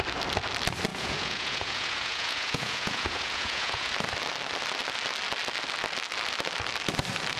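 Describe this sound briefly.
Fireworks display: aerial shells bursting in quick succession, with many sharp bangs over a continuous crackling.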